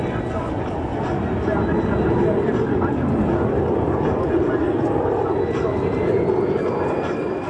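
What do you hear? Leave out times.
Continuous loud jet noise from an F-16 fighter's General Electric F110 turbofan as the jet manoeuvres overhead.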